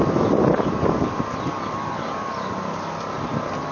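Wind noise on the microphone over steady outdoor traffic background, with a faint steady whine running underneath.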